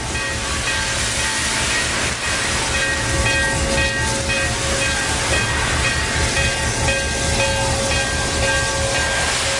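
Steam locomotive venting steam, a loud steady hiss over a low rumble.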